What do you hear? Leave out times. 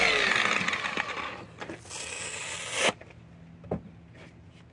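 A handheld electric polisher's motor spinning down after a cutting pass on a headlight lens.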